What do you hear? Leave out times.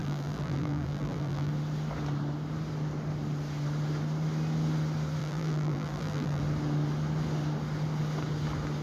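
Jet ski engine running steadily at speed, a constant drone that holds its pitch, with water spray rushing alongside and wind buffeting the microphone.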